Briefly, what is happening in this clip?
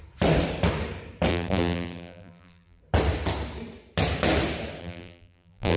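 Boxing-gloved punches smacking against focus mitts over and over in quick combinations, each sharp smack trailing off in the echo of a large hall.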